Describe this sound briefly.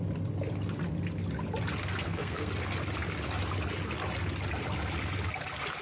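InnoQ semi-automatic washing machine's wash motor churning clothes in water.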